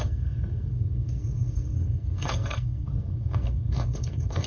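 Rummaging through small makeup containers: a few sharp clicks and light knocks as they touch each other, with a cluster near the end, over a steady low hum.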